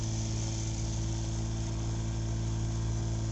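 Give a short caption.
A small boat's motor running steadily under way, its pitch holding constant, with a steady hiss over it.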